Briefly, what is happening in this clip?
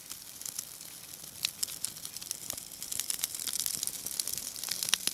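Wood shavings and curls burning in a small metal firebox, crackling and popping with a rising hiss.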